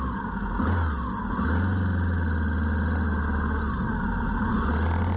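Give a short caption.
Adventure motorcycle engines running as the bikes ride off.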